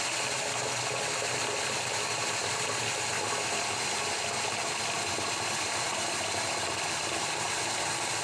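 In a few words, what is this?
water tap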